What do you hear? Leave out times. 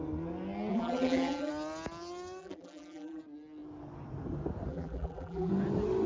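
Sports car engine accelerating hard.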